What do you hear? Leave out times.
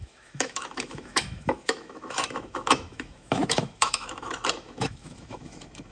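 Hand wrench working a small steel bolt into the engine's mounting bracket: irregular metallic clicks and clinks of the tool on the bolt.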